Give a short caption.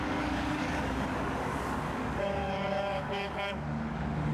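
Convoy of trucks and other vehicles passing on a highway with a steady rumble of engines and tyres, and horns honking over it.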